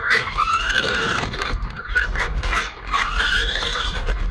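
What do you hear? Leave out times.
The electric motor and drivetrain of a WLtoys 4x4 RC buggy whine as it drives, the pitch rising and falling again and again with the throttle. Underneath runs a steady rumble of the tyres on a wet sand-and-gravel road.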